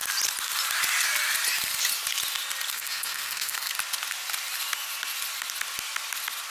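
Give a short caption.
Soil being worked with a long-handled digging tool in a garden trench: a continuous irregular crackle of crumbling dry soil and small clods, with scattered sharp clicks.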